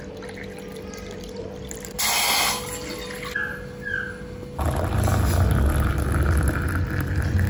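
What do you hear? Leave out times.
Liquid poured into a glass mug.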